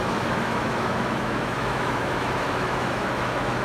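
Steady ventilation hum and air rush below decks, with a low, even drone.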